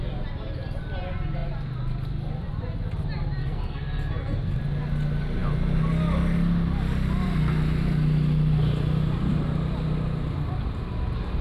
北鎮廟, Jincheng Township - In the square
In the square in front of the temple, Traffic Sound